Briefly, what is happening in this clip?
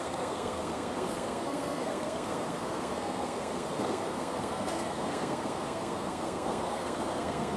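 Steady rushing background noise in an indoor tennis hall.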